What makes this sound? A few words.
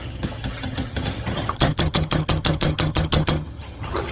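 paintball marker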